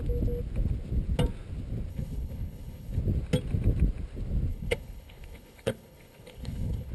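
Metal buckle and chain links of a wheel bracelet (strap-on anti-skid chain) clinking as it is fastened by hand. There are five sharp clicks spread unevenly through, over a low rumble.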